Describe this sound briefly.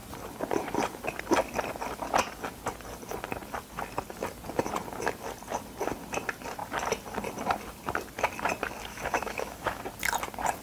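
A person biting and chewing pizza close to a clip-on microphone.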